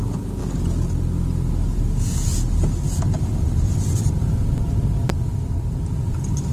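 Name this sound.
car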